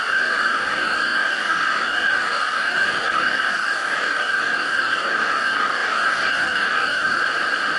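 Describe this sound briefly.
Whitewater rapids rushing steadily, with a few sharp knocks.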